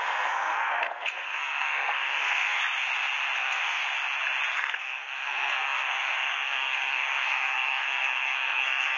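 Loud steady hiss like radio static, with a high steady whistling tone running through it from about half a second in and briefly dipping around the middle.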